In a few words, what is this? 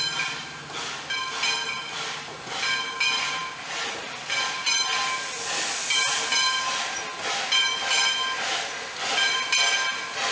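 locomotive bell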